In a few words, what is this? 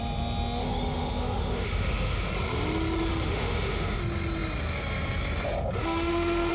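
RC excavator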